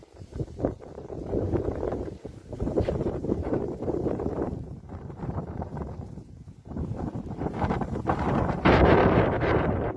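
Wind buffeting the microphone in uneven gusts, swelling and easing, loudest near the end.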